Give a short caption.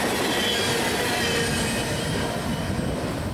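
Coal gondolas of a freight train rolling past: steel wheels clicking over the rails, with a wavering high-pitched wheel squeal over a steady rumble.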